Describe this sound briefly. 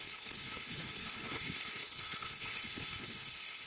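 Dremel rotary tool running at a steady high whine with a small sanding bit, grinding down the rough edge of a circle cut in sheet metal.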